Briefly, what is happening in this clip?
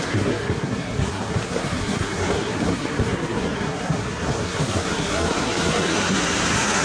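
South Western Railway Class 450 Desiro electric multiple unit passing at close range, its wheels clicking irregularly over the rails and crossing.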